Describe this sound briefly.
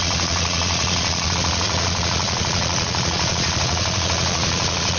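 Crop threshing machine running under load.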